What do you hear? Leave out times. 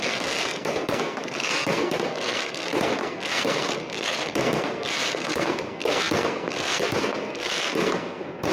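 Aerial fireworks going off in a continuous barrage.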